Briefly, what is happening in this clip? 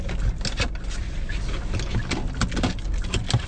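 Low steady rumble of a car idling, heard inside the cabin, under scattered clicks and rustles as a seatbelt is pulled across and buckled and clothing shifts against the seat.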